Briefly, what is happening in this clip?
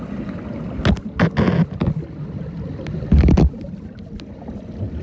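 Muffled underwater sound picked up by a phone's microphone sealed inside a waterproof case: low, dull sloshing and gurgling of water, broken by several sudden loud thumps and knocks.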